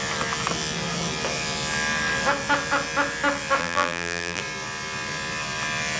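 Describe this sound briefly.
Electric dog-grooming clippers running steadily, shearing the dog's coat.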